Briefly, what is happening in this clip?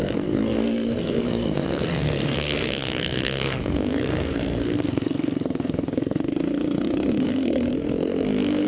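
Motocross bike engine heard close up from the rider's helmet, revving up and dropping back again and again as the rider accelerates, shifts and slows through the track's corners and jumps.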